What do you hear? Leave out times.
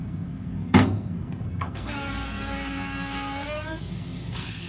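Metro-North M7 railcar toilet flushing.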